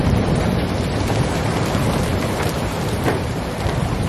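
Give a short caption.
Rain falling steadily in a thunderstorm, with scattered sharp hits of drops striking nearby surfaces.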